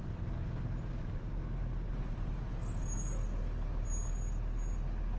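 Tractor-trailer's diesel engine running steadily while driving, a deep rumble heard from inside the cab. Faint high-pitched squeals come and go in the middle.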